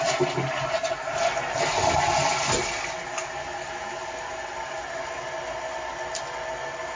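Mansfield toilet flushing: water rushes out of the tank for about four seconds, with a sharp knock a little after two and a half seconds in. The ballcock float-valve then hisses steadily as the tank refills.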